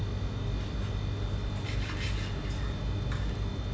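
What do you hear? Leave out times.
A few faint taps and scrapes of a knife cutting a bread sandwich on a wooden board, over a steady low hum.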